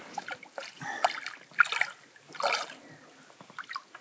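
Lake water splashing and dripping in a few short, irregular splashes, most of them in the first three seconds.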